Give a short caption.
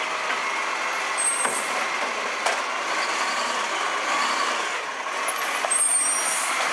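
Automated side-loader garbage truck running, with its engine and hydraulics whining steadily as the lifting arm works.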